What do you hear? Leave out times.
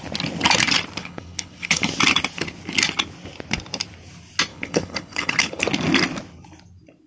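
Toy trains being pushed and knocked about on wooden track by hand.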